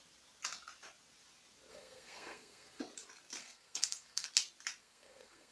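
Plastic bottle-cap knobs on a cardboard combination-lock safe being turned by hand: light clicks and scrapes, a couple about half a second in and a quick cluster between about two and a half and four and a half seconds in.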